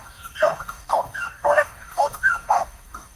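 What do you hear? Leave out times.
Pack of hare hounds giving tongue, quick irregular yelps and bays as they run a hare's scent trail.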